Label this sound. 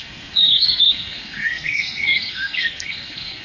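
songbird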